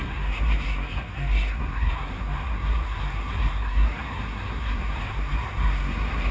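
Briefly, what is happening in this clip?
Steady wind buffeting the microphone, with tyre and road noise from a vehicle travelling at speed on a paved highway.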